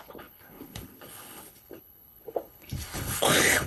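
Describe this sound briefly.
A man sipping from a glass, with faint small mouth and swallowing sounds.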